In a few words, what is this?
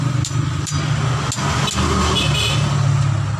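vehicle engine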